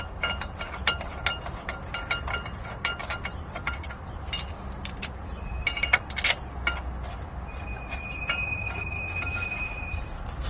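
Light, irregular metallic clinks and ticks of a hand tool turning the new wheel bearing bolts into the hub, with the steel brake disc and hub ringing briefly after the sharper clicks. A ringing note is held for a couple of seconds about two-thirds of the way through.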